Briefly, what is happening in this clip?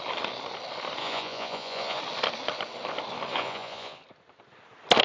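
Plarail battery-powered toy train running on plastic track, heard from on board: a steady rattling of its small motor and gears with many quick clicks from the wheels over the track.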